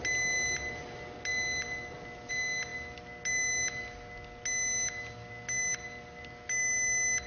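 Multimeter continuity beeper giving short, single-pitched beeps at an uneven pace, about eight of them, as test leads are touched across one fuse after another. Each beep means continuity through that fuse, so the fuse is good.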